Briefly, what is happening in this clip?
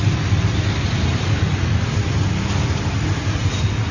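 Steady low rumble of street traffic.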